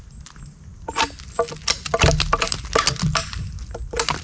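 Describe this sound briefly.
Dry wood being worked by hand.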